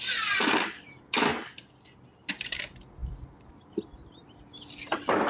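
Two short whirring bursts of a cordless drill, then scattered clicks and a longer stretch of knocking and clatter of the wooden boards near the end.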